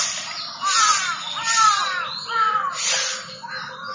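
Birds calling outdoors: short, harsh calls repeated about every three-quarters of a second, each with a surge of high hiss.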